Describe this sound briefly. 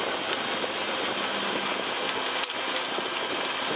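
Busy roadside ambience: passing traffic and people talking in the background.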